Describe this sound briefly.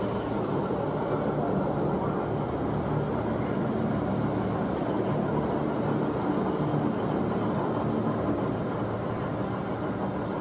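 V/Locity diesel railcar set running beside the platform.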